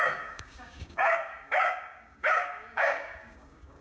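A Doberman barking five times in quick succession, each bark sharp and short.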